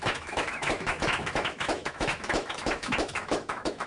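A small group of people clapping their hands in applause, a dense, irregular patter of claps that stops near the end.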